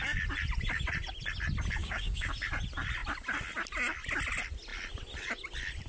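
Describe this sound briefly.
A group of young ducks and geese peeping and calling continuously, a busy chatter with many short quick calls.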